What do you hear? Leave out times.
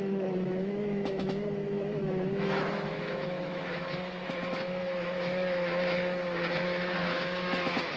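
Outboard motor of a Zodiac inflatable boat running at speed, its pitch dipping and recovering several times.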